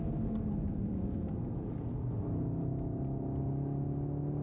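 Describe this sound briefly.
Volkswagen Golf VII R's turbocharged four-cylinder engine heard from inside the cabin at track speed. Its pitch repeatedly climbs under acceleration and drops back at gear changes and lifts for corners, over steady tyre and road noise.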